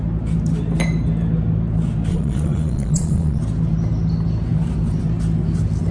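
A small knife cutting pieces from an apple, with a few faint clicks as pieces drop onto small ceramic saucers, over a steady low hum.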